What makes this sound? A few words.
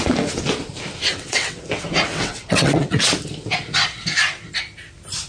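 dog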